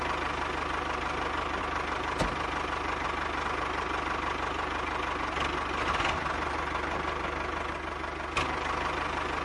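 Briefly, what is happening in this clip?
A tractor-style engine running steadily.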